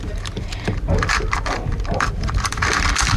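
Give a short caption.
Dayan Tengen 2x2 speed cube being turned rapidly by hand during a timed solve: quick, irregular clusters of light plastic clicks and clacks.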